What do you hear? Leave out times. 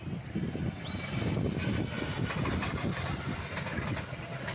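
Passenger train passing close by: a continuous low rumble with irregular clattering of the wheels on the rails.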